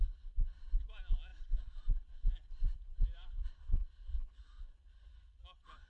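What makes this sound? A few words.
thumps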